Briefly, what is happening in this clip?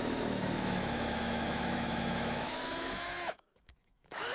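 Cordless drill-driver drilling pilot holes and driving screws through a softwood batten into plywood.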